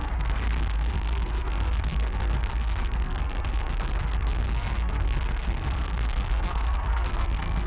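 Steady low rumble with an even hiss over it, holding the same level throughout; a faint higher tone rises out of the hiss briefly about six and a half seconds in.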